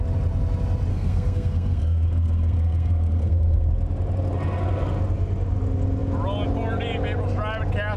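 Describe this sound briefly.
V8-swapped Mazda RX2's Gen V LT V8 idling, a steady low rumble heard from inside the cabin.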